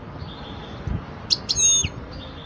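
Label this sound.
songbird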